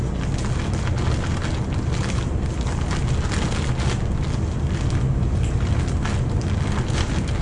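Plastic zip-top bag crinkling and rustling steadily as it is shaken to coat shrimp in seasoned flour, with a dull rumble of handling close to the microphone.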